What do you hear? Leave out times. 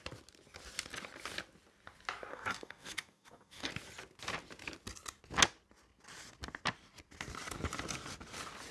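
Paper padded envelope being cut open with a knife and torn apart by hand: a run of irregular crinkling, scraping and tearing.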